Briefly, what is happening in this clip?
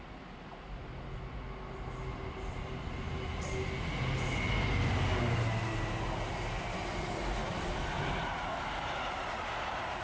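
Train passing through the station.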